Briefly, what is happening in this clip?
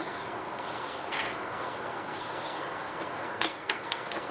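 A few light knocks and clicks from the plastic dishwasher door panels being handled and seated together.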